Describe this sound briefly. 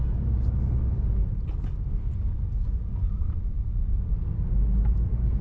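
RV motorhome driving slowly, with a steady low engine and road rumble. A few scattered clicks and a brief rattle come through over it.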